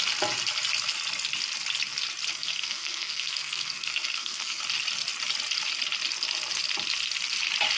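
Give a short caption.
Banana pieces deep-frying in hot oil in a steel wok: a steady sizzle.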